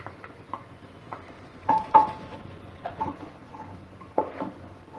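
Plastic spatula scraping ground masala paste into a pressure cooker and stirring it into the vegetables, with scattered light knocks and scrapes against the pot. Two sharp ringing knocks on the cooker come about two seconds in.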